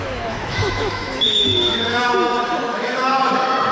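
Young players' voices calling out, echoing in a large sports hall, with a few dull thuds of the futsal ball on the court in the first couple of seconds.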